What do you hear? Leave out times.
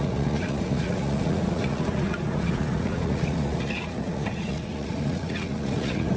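Fried rice being stir-fried in a wok: it sizzles steadily while a metal spatula scrapes and knocks against the wok many times. A steady low rumble runs underneath.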